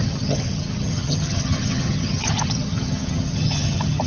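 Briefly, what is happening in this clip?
A steady low rumble under scattered rustles and clicks of dry leaves as macaques move over leaf litter, with a few faint high chirps.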